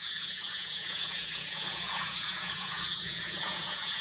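Steady outdoor background hiss with a faint steady hum underneath; no monkey calls stand out.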